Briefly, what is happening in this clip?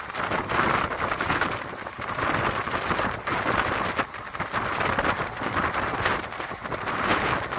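Passenger express train running at speed, heard from an open coach window: a steady rushing rumble of the train on the track mixed with wind buffeting the microphone.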